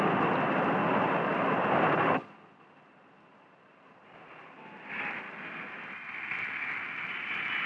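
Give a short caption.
A loud, steady rushing noise that starts and stops abruptly.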